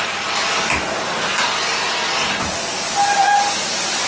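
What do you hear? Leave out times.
Vacuum cleaner running steadily, heard as a constant hiss.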